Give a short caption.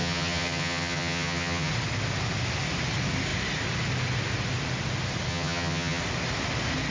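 Steady traffic noise on a flooded road: cars, motorbikes and auto-rickshaws driving through standing water, their tyres splashing, under a continuous even rush of water.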